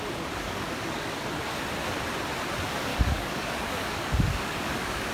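Steady rushing of wind and sea surf, with two low gusts buffeting the microphone, about three and four seconds in.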